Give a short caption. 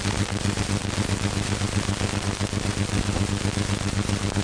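Steady hiss and a low, even hum from an old film sound track.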